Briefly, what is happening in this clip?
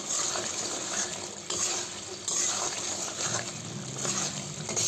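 Vegetables sizzling in a hot frying pan.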